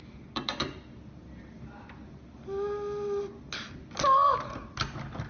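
Plastic Lego bricks of a Lego City Prison Island tower clicking and knocking as a hand works them: a few sharp clicks about half a second in and again near the end. A steady hummed tone near the middle and a short voiced exclamation just after it, the loudest moment.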